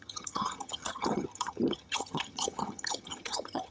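Close-miked chewing of a mouthful bitten from a blue edible 'soap bar', a chocolate made to look like a Dove soap bar: many short, irregular moist clicks and crackles.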